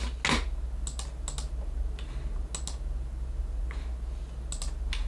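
Keys on a computer keyboard clicking irregularly, about a dozen keystrokes, often in quick pairs, the loudest about half a second in, over a steady low hum.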